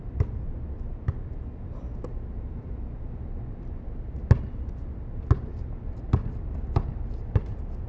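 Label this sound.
basketball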